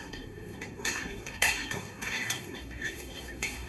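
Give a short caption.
Kitchen utensil clinking and scraping against a mixing bowl as brownie batter is poured in and stirred.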